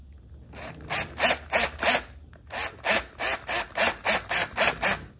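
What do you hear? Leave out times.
Cordless DeWalt drill/driver in low gear driving a Phillips screw into a thick plastic handguard, in about fifteen short rasping bursts as the screw is started slowly so as not to strip the plastic or the screw head.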